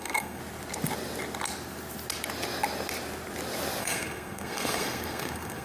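Scattered small clicks and ticks of pliers working a spring hose clamp onto a rubber air hose, with the sharpest click a little past halfway.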